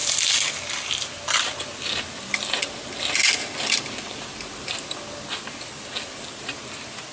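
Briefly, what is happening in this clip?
A few crisp crunches and chewing as a battered fried potato is bitten.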